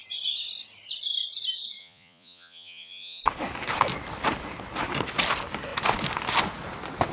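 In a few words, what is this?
birdsong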